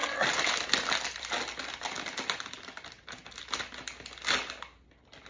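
Crinkly snack-chip bag crackling as it is wrestled and torn open, a dense run of crinkles that thins out, with one sharp crackle near the end.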